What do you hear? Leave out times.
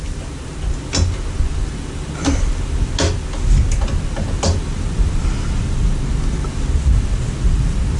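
Irregular clicks and knocks as a headlight is worked into its mounting behind a Jeep TJ's grille, over a steady low rumble.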